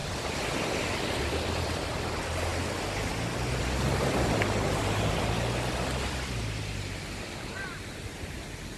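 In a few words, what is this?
ocean waves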